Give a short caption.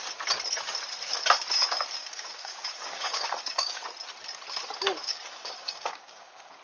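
Hoofbeats of a team of Percheron draft horses pulling a horse-drawn sulky plow past close by, with clicks and knocks of the passing team and plow.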